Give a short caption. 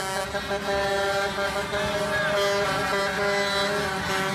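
Truck air horn sounding almost without a break, several steady notes at once, over the engine noise of passing concrete mixer trucks.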